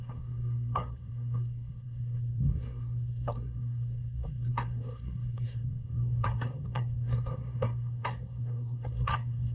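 A golden retriever puppy playing with an ice cube: faint, irregular clicks and taps of the ice against the stone step and the puppy's teeth, over a steady low hum.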